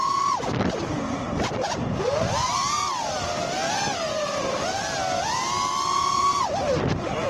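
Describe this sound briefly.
Five-inch FPV quadcopter's brushless motors (Xing-E Pro 1800KV on 6S, Ethix S3 props) whining in flight, recorded by a phone strapped to the frame.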